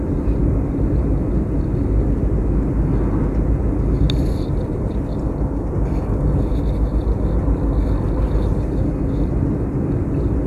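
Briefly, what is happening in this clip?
Steady low rumble of a vehicle travelling along a road, with engine, tyre and wind noise blended together and a few faint ticks.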